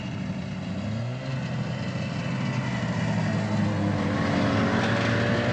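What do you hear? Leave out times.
1974 Roll-O-Flex Wild One snowmobile's two-stroke engine running.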